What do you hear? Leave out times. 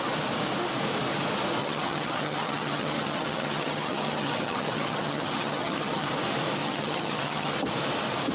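Mountain waterfall rushing steadily down a rock face, a constant hiss of falling water.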